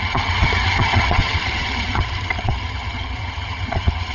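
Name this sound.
kayak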